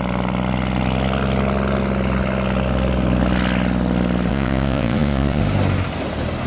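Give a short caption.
Cummins M11 inline-six turbo diesel of an International 8100 truck running steadily, its engine speed rising and falling slowly.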